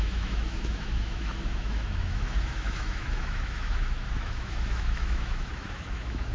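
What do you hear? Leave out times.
City street traffic on a wet road: steady tyre hiss from passing cars over a continuous low rumble.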